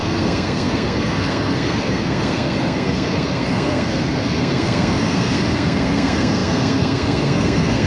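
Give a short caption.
Freight train cars rolling past.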